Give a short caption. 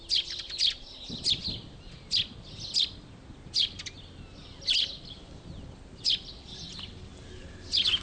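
Small birds chirping outdoors.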